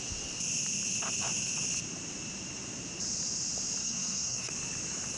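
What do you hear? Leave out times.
Steady high-pitched insect chorus.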